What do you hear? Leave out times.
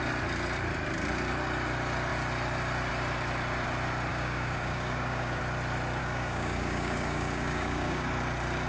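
Small gasoline engine on a self-propelled guardrail post driver running steadily, powering the machine's hydraulics.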